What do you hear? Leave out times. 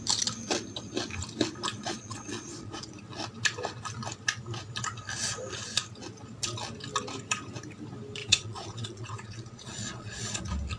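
Close-miked eating sounds: chewing of rice and curry, with many small wet clicks, and fingers mixing rice on a steel plate.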